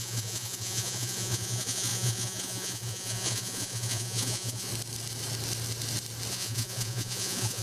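Submerged arc welder running a bead under granular flux at about 400 amps and 30 volts: a steady hiss over a constant low hum.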